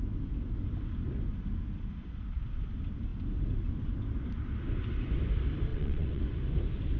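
John Deere 6215R and 9560R tractors' diesel engines working under ploughing load, a steady low rumble that grows a little brighter in the second half as the nearer tractor draws level.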